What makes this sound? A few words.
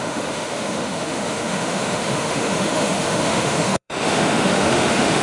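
river rapids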